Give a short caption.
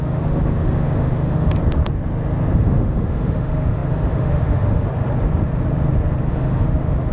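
Honda Deauville 650's V-twin engine running steadily as the motorcycle rides along, heard from a camera mounted on the front of the bike, with wind and road rush and a few short knocks.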